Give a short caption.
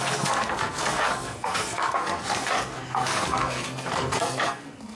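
Wooden beater of a Moroccan hand loom being worked by hand against the weft, giving a quick, irregular run of wooden knocks and rattles.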